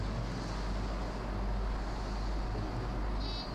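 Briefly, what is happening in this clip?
Steady, loud hiss with a low hum underneath and no distinct ball strikes.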